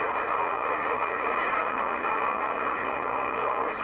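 CB radio receiver speaker putting out a strong incoming signal as a steady, narrow-band rush of noise with nothing clearly spoken, the signal strong enough to hold the S-meter past S9.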